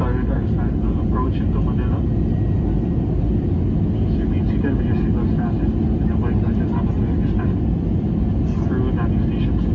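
Jet airliner cabin noise beside the wing-mounted turbofan engine: a loud, steady rumble of engine and rushing air with a low hum. Muffled voices come through at times.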